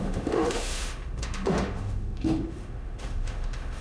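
Cardboard shipping box being opened by hand: the flaps are folded back and the packaging inside is handled, giving a few dull knocks and scrapes with quieter rustling between.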